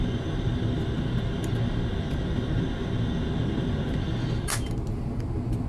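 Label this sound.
RC car parts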